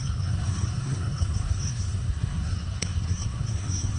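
2TE10M diesel locomotive's two-stroke 10D100 diesel engines running under load while hauling a freight train, a steady low rumble. Faint high chirping sits above it.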